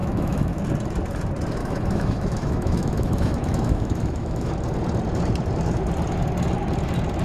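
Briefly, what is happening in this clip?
River cruise ship's engines running, a steady low rumble.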